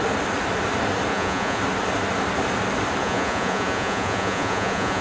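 Steady cabin noise on the flight deck of a McDonnell Douglas MD-80 in flight: an even rush of airflow and jet-engine noise with no change in level.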